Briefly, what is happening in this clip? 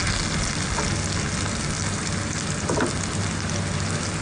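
Spiced potato slices shallow-frying in a little oil in a pan on a low flame, with a steady sizzle. A fork turning the slices over gives a few short, light clinks against the pan.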